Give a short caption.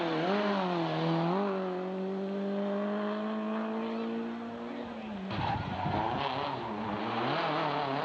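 Hillclimb rally car engines revving hard. Each engine note climbs steeply, drops sharply at gear changes and braking, and climbs again, over and over as the cars pass one after another.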